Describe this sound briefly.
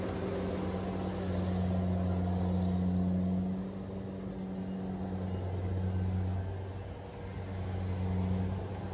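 An engine running steadily with a low, even hum that swells and fades in loudness several times.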